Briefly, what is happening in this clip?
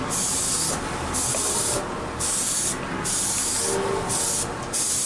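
Sata Graph3 0.2 mm airbrush spraying in repeated bursts of hiss as the trigger is pressed and released.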